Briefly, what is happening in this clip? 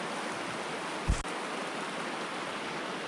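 Steady rush of a small mountain stream's flowing water.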